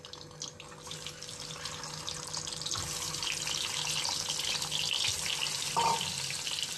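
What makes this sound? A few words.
frying food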